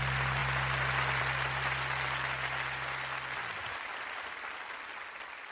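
Live concert audience applauding, fading away steadily. A low steady hum underneath cuts off about two-thirds of the way through.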